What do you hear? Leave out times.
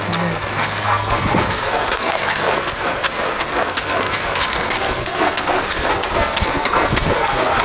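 Dogs barking and yipping at intervals, some way off.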